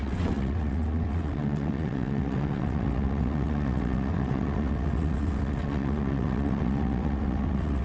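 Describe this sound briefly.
Interior ride noise of a 2002 Blue Bird CS transit bus under way: the Cummins ISC inline-six diesel's low drone, stepping in pitch several times, over road noise.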